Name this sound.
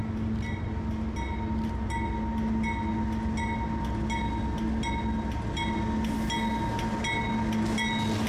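freight train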